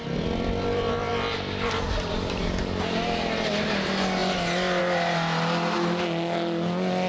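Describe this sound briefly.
Rally cars at speed on a tarmac stage, engines revving hard, their pitch rising and falling with throttle and gear changes through the bends.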